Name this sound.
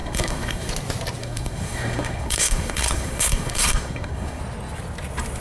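ratchet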